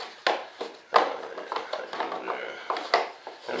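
Hands handling and test-fitting parts of an RC jet model: a few sharp clicks and knocks, the loudest a little over a second in, with light rubbing and handling noise between them.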